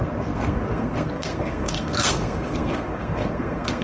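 Biting and chewing crisp fried papad (poppadom) with several sharp crunches; the loudest comes a little past halfway.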